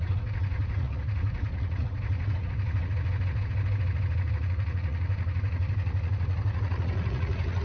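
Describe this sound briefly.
1993 Ford F-250's 7.3 IDI V8 diesel cold-starting.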